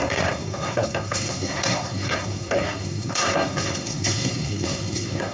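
Metal spatula stirring and scraping a metal frying pan as a spice paste sautés in hot oil: a light sizzle with irregular clicks and scrapes of metal on metal.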